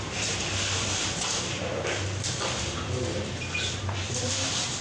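A hand squeezing and turning flour and water into atta dough in a steel bowl: a string of soft, irregular rustling, squishing strokes, about one every half second to a second, as the dough starts to bind.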